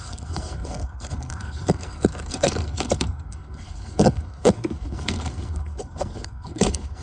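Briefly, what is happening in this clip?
A bamboo shoot being dug out of soil with a knife and gloved hand: irregular scraping, crunching and tearing of earth and roots, with sharper cuts now and then.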